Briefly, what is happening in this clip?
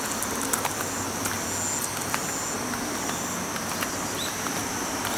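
Autumn field insects chirping: a steady high thin trill with a pulsing chirp above it, over an even outdoor hiss.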